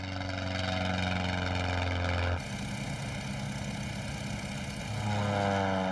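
Propeller engine of a vintage biplane droning steadily in flight. The tone changes abruptly partway through, and its pitch falls near the end as the plane passes.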